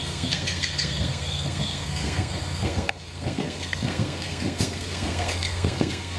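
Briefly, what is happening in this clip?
Andalusian gelding trotting on the sand footing of an indoor arena: soft, irregular hoofbeats over a steady low hum.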